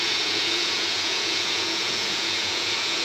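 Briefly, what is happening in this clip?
Metal lathe running at speed, turning a steel pump part against the cutting tool: a steady machine whirr with a bright high hiss.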